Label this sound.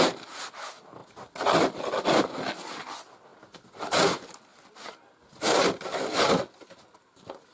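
snow shovel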